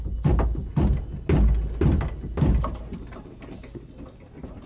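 About five heavy knocks roughly half a second apart, from handling at a radio studio desk close to the microphone, then faint rustling.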